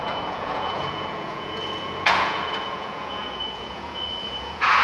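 Loading-bay machinery noise with a forklift running. About two seconds in there is a sharp bang, and near the end a short, loud hiss.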